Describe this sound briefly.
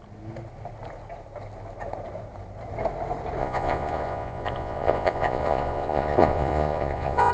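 Off-road vehicles' engines running on the track.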